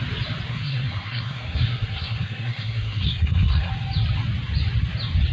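Rhythmic high chirping from an unseen small animal: about two quick, falling chirps a second, evenly spaced. Uneven low rumbling on the microphone runs underneath.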